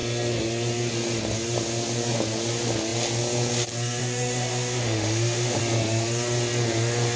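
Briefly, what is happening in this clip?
Petrol string trimmer (whipper snipper) running at high revs and cutting grass.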